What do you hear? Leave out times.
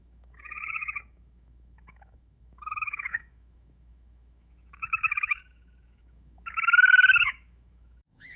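A series of different animal calls.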